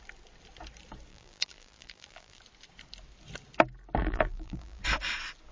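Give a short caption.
Water sloshing and bubbling as picked up by a camera just under the surface.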